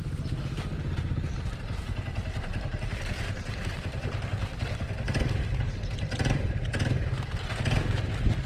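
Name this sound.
motorcycle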